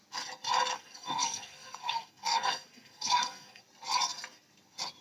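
Metal spoon scraping across a nonstick tawa, spreading melted ghee in repeated short strokes, about one a second.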